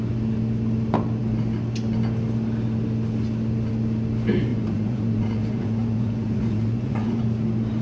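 A steady low mechanical hum, with a few faint knocks from a wooden rolling pin rolling saffron pasta dough on a plastic cutting board.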